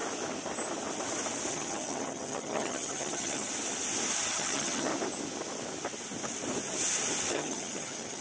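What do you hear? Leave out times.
Wind buffeting the microphone over sea noise while a glass-bottom catamaran motors past.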